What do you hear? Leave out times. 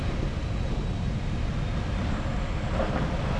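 Steady road noise of a car driving along a snow-covered street, heard from inside the car: tyres on packed snow and slush over a low engine rumble.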